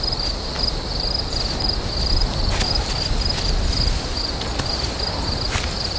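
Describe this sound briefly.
Crickets chirping in a steady, rapid, high trill.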